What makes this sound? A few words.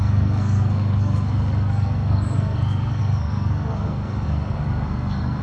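machine hum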